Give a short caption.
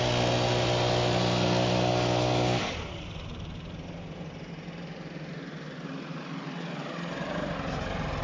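Stihl BR 700 backpack blower's two-stroke engine running at full throttle, blowing snow off pavement.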